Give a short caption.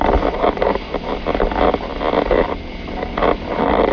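Motorboat engine running at speed while towing an inner tube, a steady drone under the rush of wind and water past the hull.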